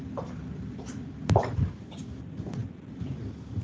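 Steady low rumble and hiss of an open teleconference audio line in a pause between speakers, with a sharp click and a few faint short sounds, the clearest about one and a half seconds in.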